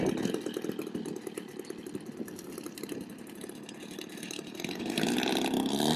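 Large radio-control aerobatic airplane's engine running low with a rapid ticking, then throttling up about five seconds in, its pitch rising as the plane accelerates across the grass for takeoff.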